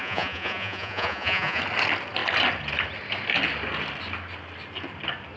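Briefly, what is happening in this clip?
A child's bicycle with training wheels being pushed over rough, gritty concrete: irregular crunching and rattling clicks as the wheels roll, over a low steady hum.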